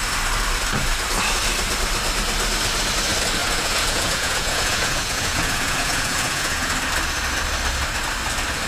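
Bachmann Windhoff MPV OO gauge model train running along the layout: a steady, faint hiss-like running noise from its motors and wheels on the rails, with a single click about half a second in.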